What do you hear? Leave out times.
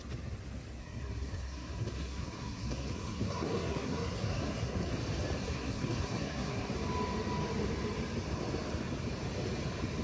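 A Stadler FLIRT electric multiple unit passing over the level crossing.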